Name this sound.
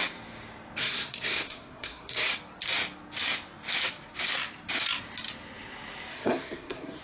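spray can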